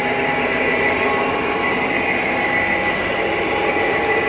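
Lionel O-gauge model trains running on the layout: a steady mechanical hum and rumble with a few high, held tones over it.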